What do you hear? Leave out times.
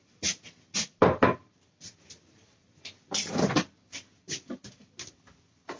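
Kitchen clatter: a busy run of short, irregular knocks and bumps as things are handled on the counter and cupboard or fridge doors are opened and shut.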